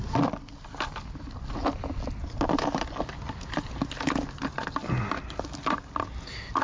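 A cast net being handled and thrown: a loud knock about half a second in, then a run of light clicks and rattles as the net and its weights are gathered and swung out.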